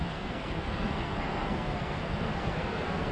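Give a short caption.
Wind buffeting the microphone of a head-mounted GoPro Hero 7 on a moving bicycle.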